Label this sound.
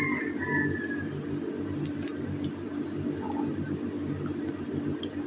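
hum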